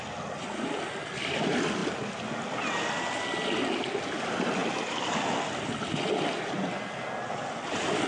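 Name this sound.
waves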